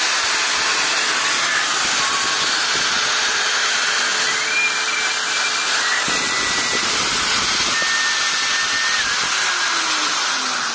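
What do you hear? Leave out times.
An electric drill clamped in a bench stand runs as a makeshift lathe while a hand file cuts a steel pin spinning in its chuck, giving a loud steady rasping noise.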